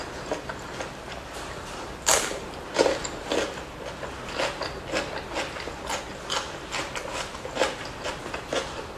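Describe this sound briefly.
Close-up mouth sounds of chewing chewy fish skin and rice: a run of irregular wet clicks and smacks.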